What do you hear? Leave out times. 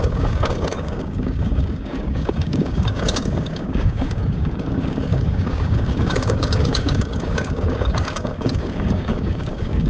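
Mountain bike being ridden over a dirt and rock singletrack: tyres rolling on the trail while the chain and frame rattle and knock over bumps, under a low rumble of wind on the microphone.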